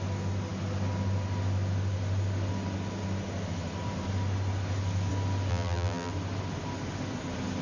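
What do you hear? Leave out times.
Twin Caterpillar 3116 turbocharged inline-six marine diesels running steadily at cruising speed: a loud, even low drone. The rush of the wake and spray runs underneath it.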